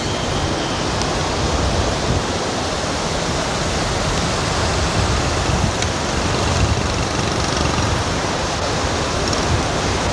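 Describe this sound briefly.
Steady rushing of surf and wind, with irregular low gusts of wind buffeting the camcorder microphone.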